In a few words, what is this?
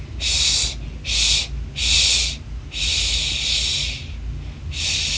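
human hissing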